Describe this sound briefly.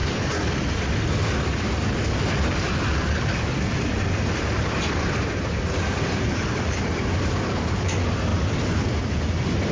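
Freight train of steel gondola cars rolling past, its wheels on the rails making a loud, steady rumble.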